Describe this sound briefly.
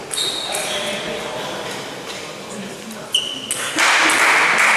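Table tennis balls pinging sharply now and then in a large, echoing sports hall, among voices.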